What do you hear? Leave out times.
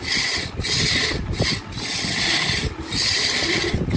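Woodworking tool rubbing and scraping against wood in quick, uneven strokes, over a steady low hum.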